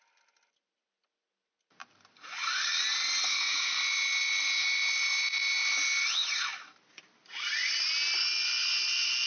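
Milling machine spindle drilling holes in a CNC 3018 Z-axis carriage. About two seconds in, the whine climbs in pitch to a steady tone and runs for several seconds, then stops. It starts again a moment later for the next hole, climbing to the same steady pitch.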